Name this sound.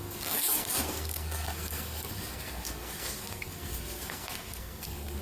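rasping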